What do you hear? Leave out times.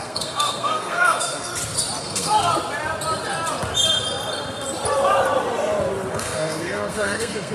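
A basketball being dribbled and bouncing on a hardwood gym floor during a game, under steady indistinct chatter and calls from players and spectators.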